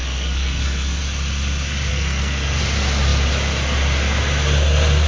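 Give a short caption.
Diesel engine of a heavy truck-and-trailer rig hauling a full load of sugarcane, a low steady drone that grows gradually louder as the truck approaches.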